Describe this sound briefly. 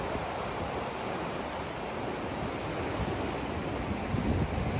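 Fast, swollen floodwater of the Nooksack River rushing, a loud steady noise with a few low thumps of wind on the microphone.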